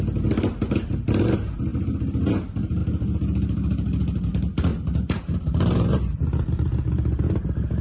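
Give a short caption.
A Can-Am Outlander XMR 850 ATV's V-twin engine runs as the quad is ridden on 32-inch mud tires.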